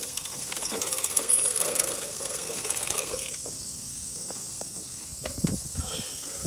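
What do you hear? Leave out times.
Hand-pushed seeder rolling along a soil furrow sowing carrot seed, its wheels and seed mechanism clicking, with boots stepping in the soil, over a steady high hiss.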